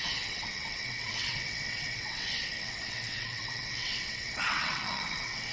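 A steady, high-pitched insect chorus, with a faint pulse about once a second. About four seconds in, a brief louder noisy sound cuts through it.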